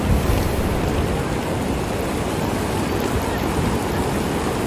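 Muddy floodwater rushing down a town street, a steady, even rush of water.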